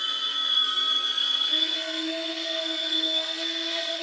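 FLEX PE 150 cordless rotary polisher, fitted with a hard foam pad loaded with cutting compound, running at low speed on sanded car clear coat with a steady motor whine. About two seconds in the pitch steps up slightly and the whine gets a little louder as the speed rises.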